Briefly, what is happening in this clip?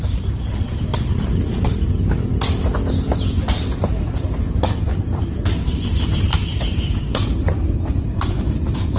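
A woven takraw ball being kicked back and forth.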